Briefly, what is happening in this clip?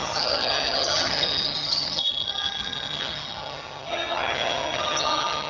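Basketball game in a large echoing sports hall: a ball bouncing on the wooden court as players dribble, with players' voices calling out over the hall's steady din.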